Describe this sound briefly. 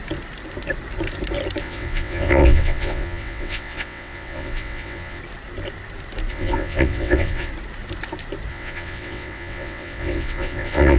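Underwater water noise heard through a camera mounted on a speargun near the surface.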